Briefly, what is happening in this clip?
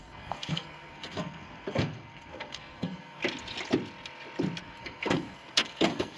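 Small waves slapping against the aluminium hull of a jon boat.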